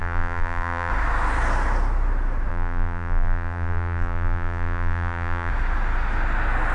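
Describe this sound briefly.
Road traffic on a wet street.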